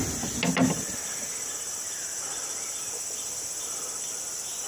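Steady high-pitched drone of insects from the surrounding forest. A brief sharp click or knock comes just under a second in.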